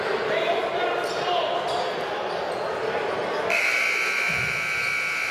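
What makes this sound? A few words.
buzzer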